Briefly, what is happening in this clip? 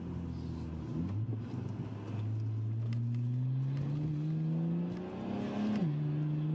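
2009 BMW 335i's twin-turbo inline-six, heard from inside the cabin, pulling the car along under light acceleration.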